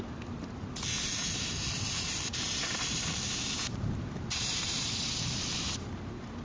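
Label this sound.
TIG welder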